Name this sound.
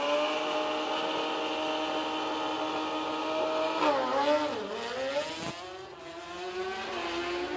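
motorcycle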